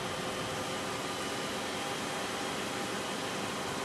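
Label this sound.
boring mill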